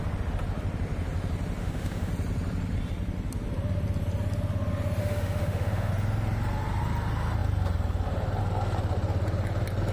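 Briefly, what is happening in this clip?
Road traffic of passing motorcycles and scooters, their engines rising and falling in pitch over a steady low rumble.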